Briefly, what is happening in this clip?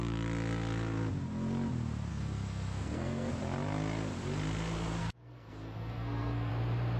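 1000cc racing ATV engines revving hard, pitch repeatedly climbing and falling as the throttle is worked.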